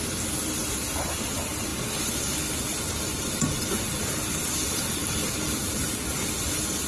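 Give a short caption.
Curry sauce sizzling in a ceramic-coated saucepan over medium heat while being stirred with a slotted spoon, with a few light clicks of the spoon against the pan.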